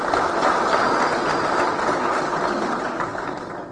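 Audience applauding in a hall: a dense clatter of many hands clapping, at its fullest in the first half and slowly dying away toward the end.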